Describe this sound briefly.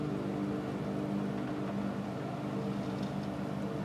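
Steady hum of ships' diesel engines.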